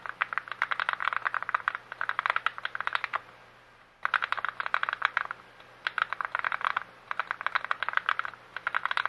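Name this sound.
keyboard parts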